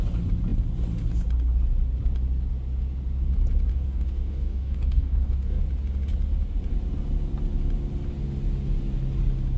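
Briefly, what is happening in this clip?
Truck engine running under way, its pitch rising and falling several times as the revs change with the gears and the load.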